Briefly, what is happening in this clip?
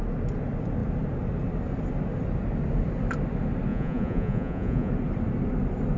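Steady low road noise heard from inside a car moving at highway speed: a constant rumble of tyres and engine.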